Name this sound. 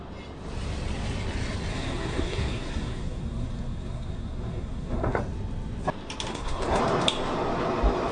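cooking pot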